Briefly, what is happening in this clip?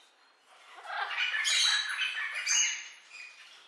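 Parrots calling.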